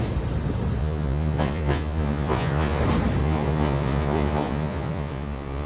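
Sagano sightseeing trolley train's open-sided passenger car rumbling steadily along the track, heard from inside the car with no windows between. Several sharp clacks from the wheels over the rail joints come in the first half, and one more comes near the end.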